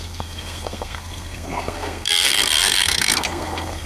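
Fishing reel's drag buzzing for about a second as a hooked giant stingray pulls line off against it, starting abruptly about two seconds in and breaking off raggedly, after a few faint clicks.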